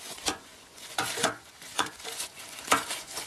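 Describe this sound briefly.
Aluminium foil crinkling as it is folded over into a packet and laid on a grill grate.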